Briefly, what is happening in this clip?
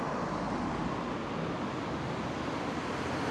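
Articulated lorries passing close by one after another, their diesel engines running and tyres rumbling on the road, over steady traffic noise.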